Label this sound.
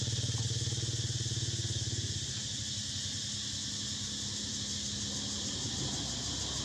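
vehicle engine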